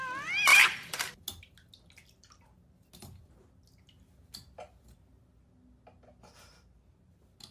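A domestic cat's drawn-out yowl that wavers up and down in pitch, then climbs into a loud, harsh burst about half a second in. After it come only faint scattered taps and drips.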